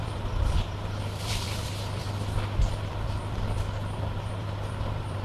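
A steady low hum, with two soft low thumps and a brief faint hiss partway through.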